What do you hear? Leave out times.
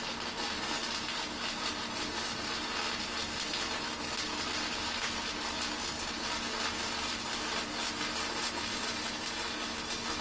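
Stick-welding arc from a 4 mm basic-coated UONI-13/55 electrode run at full current, about 200 A: a steady, unbroken crackling hiss with a few sharper pops. The arc is burning smoothly and stably.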